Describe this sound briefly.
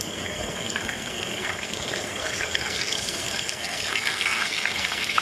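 Hot oil sizzling and crackling in a frying pan as lemon-marinated fish pieces are laid in to fry.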